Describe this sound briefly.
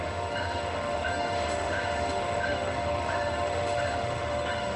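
Two EMD F40PH diesel-electric locomotives pulling a passenger train slowly toward the listener: a steady diesel rumble with a steady whine that gets gradually louder as they approach.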